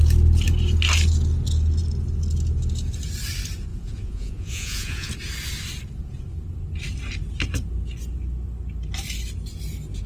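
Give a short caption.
Close-up handling of fishing tackle: fishing line rustling and sliding through a wire spring feeder and plastic float, with scattered sharp clicks and taps of the small metal and plastic parts. The sounds are faint and irregular.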